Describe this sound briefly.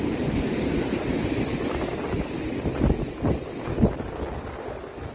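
Wind buffeting the microphone over the steady wash of low surf.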